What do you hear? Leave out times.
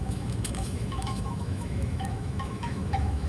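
Chimes ringing softly in scattered single notes, with a few sharp clicks of tarot cards being handled.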